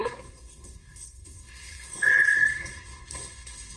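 A young German Pinscher whines once, about two seconds in: a single high, steady whine lasting under a second that fades out.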